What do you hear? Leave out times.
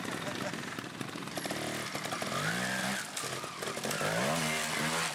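Trial motorcycle engines revving over a steady noisy background, with a run of rising and falling revs late on as a rider works the throttle.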